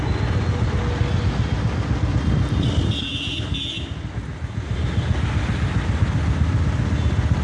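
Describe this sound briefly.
Busy city road traffic: car, truck and motorbike engines running in slow traffic, with horns tooting several times.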